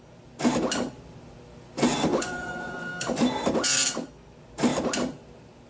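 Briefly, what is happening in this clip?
Apple ImageWriter II dot-matrix printer printing a colour graphic.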